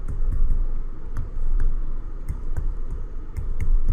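A stylus tip tapping and clicking on a tablet surface during handwriting: a scatter of small, irregular clicks over a steady low hum.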